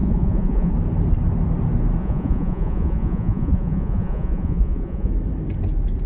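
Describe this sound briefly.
Inside a moving Volkswagen Golf Mk7.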